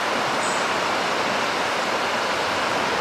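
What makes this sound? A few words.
river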